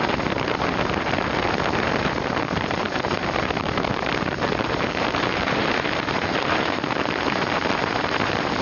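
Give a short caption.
DJI F550 hexacopter's motors and propellers running steadily in flight, heard from its onboard camera, mixed with wind rushing over the microphone.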